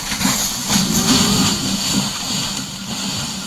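African forest elephants walking and scuffing their feet through dry leaf litter, a rustling of leaves that is loudest around one and a half seconds in and eases off towards the end.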